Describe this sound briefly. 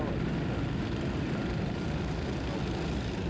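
Engines of a pack of racing go-karts running on track, a continuous buzzing with engine notes rising and falling as the karts accelerate and pass.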